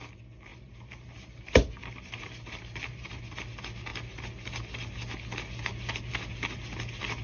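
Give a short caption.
Paper banknotes being counted out by hand, bill after bill, a dense crinkling, flicking rustle that grows louder and busier.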